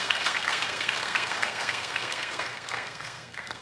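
Congregation applauding, the clapping dying away near the end.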